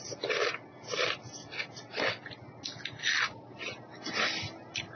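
A person chewing a crunchy spicy pea snack close to the microphone: irregular crunches, with a sharper snap about two seconds in.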